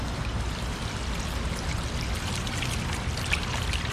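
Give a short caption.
Water bubbling up out of a ceramic urn fountain and spilling over its rim into a bed of river stones.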